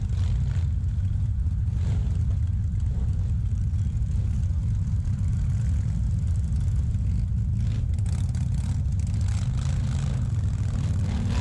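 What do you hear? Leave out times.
Many cruiser motorcycles running together in a massed low, steady rumble.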